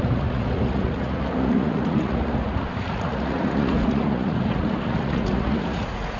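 Wind buffeting the microphone over small waves lapping against a rocky shoreline, with a low hum that rises and fades underneath.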